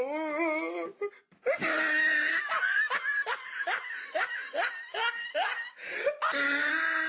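A person laughing hard in quick, repeated ha-ha bursts, about three a second. It is preceded by a wavering, drawn-out vocal sound at the start.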